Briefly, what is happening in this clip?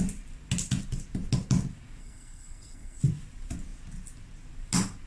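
Light taps and knocks of hands patting and smoothing butter over rolled-out roti dough on a countertop.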